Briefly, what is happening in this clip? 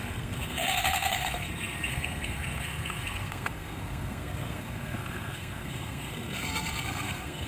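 Goats bleating.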